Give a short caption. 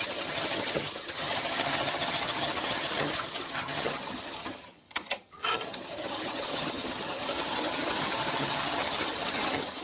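Morse electric sewing machine running a straight stitch in spurts.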